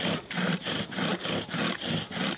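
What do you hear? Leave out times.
Bow drill worked for a friction fire.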